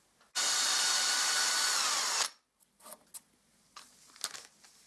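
Power drill boring a small pilot hole into a painted wooden board, running steadily for about two seconds, its motor whine dropping in pitch as it slows and stops. A few light clicks follow.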